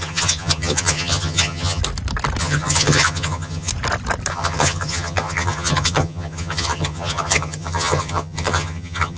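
Small boat at sea: irregular light taps and clicks over a steady low rumble, with no clear rhythm, while a handline is hauled in over the side.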